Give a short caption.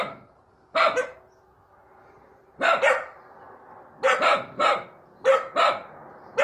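Dogs barking, short sharp barks in quick runs of two or three, repeated with brief pauses.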